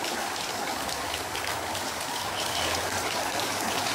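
Heavy rain pouring down: a steady hiss of falling rain with many small drop ticks on wet surfaces.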